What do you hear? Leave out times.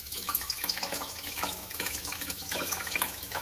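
Drain water trickling and splashing out of the opened bottom of a chrome sink P-trap into a bucket and over a hand, as the trap is emptied to clear a clog. Many small splashes and drips.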